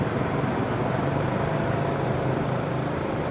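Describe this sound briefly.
Engine of a long wooden Mekong passenger boat running steadily as the boat pulls away from the bank.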